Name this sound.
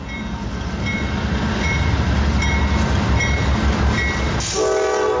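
train horn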